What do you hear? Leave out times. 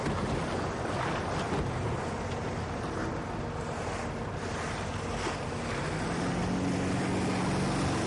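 Motorboat engines running at speed, a steady drone over rushing water and wind on the microphone.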